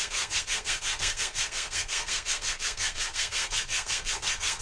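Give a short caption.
A small wooden piece sanded by hand on sandpaper glued to a flat board, rubbed back and forth in quick, even strokes to flatten its uneven glued side.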